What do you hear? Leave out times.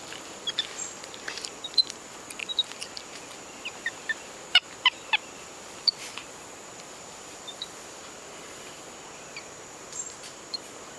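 Close-range clicks, knocks and rustles of a capuchin monkey handling the camera, with scattered short high chirps and a steady high whine behind them.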